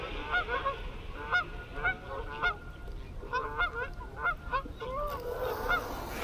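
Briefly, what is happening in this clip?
A flock of geese calling, many short honks overlapping without a break.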